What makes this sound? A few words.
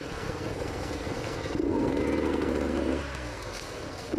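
dirt bike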